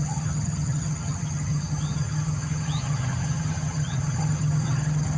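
Steady, high-pitched insect chorus over a low, steady rumble, with a few faint short chirps.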